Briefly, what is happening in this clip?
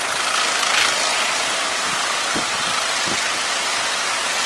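Strong wind blowing across the microphone over the steady wash of breaking surf.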